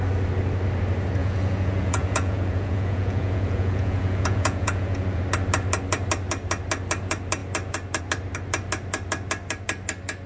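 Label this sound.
hammer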